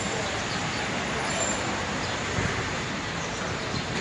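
Street ambience: steady traffic noise with people talking in the background.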